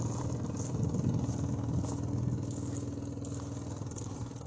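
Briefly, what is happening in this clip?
Boat engine running steadily, with a few sharp knocks on top.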